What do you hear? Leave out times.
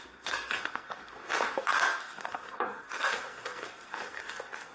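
A sealed trading-card box being opened by hand: irregular crinkling, scraping and sharp knocks of cardboard and a foil card pack.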